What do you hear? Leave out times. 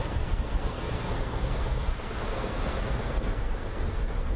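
Street traffic and a Melbourne tram running along street tracks, a steady rumble heavy in the low end.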